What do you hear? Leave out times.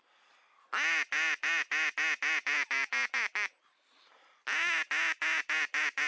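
A duck quacking loudly: three single quacks.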